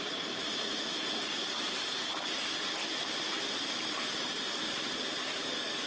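Steady outdoor background hiss with a constant high whine, and a few faint clicks about halfway through.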